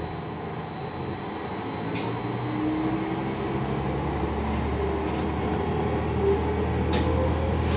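Diesel railcar pulling away from a station: its engine hum grows steadily louder as it gathers speed, with a faint whine slowly rising in pitch. A few sharp clicks come through, the loudest two near the end.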